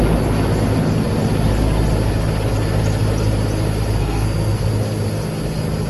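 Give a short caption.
Firefighting helicopter carrying an underslung water bucket flying overhead, its rotor running steadily and slowly fading as it moves away.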